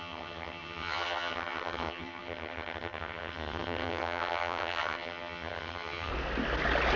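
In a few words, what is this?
ocean waves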